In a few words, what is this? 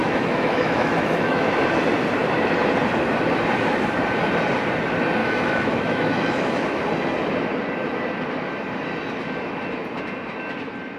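freight train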